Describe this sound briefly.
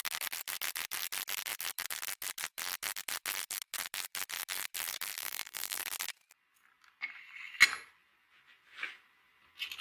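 Steel wood chisel scraping and paring a slot into a wooden block in rapid strokes.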